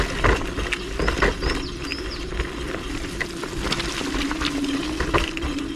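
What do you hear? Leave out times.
Techlife X7S electric scooter ridden over a muddy, rough forest track: a steady motor whine that wavers slightly with speed, with irregular knocks and rattles as the small wheels hit bumps and stones.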